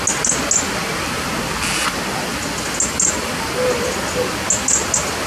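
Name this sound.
bird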